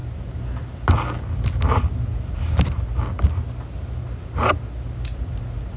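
Knife cutting through packing tape on a cardboard box: a series of short scrapes and rips, the sharpest about a second in and near three seconds.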